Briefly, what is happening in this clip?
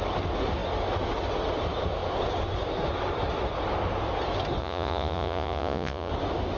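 CPH 'Tin Hare' diesel railmotor running steadily along the line, heard on board: a continuous deep engine drone mixed with wheel-on-rail noise and a few faint clicks.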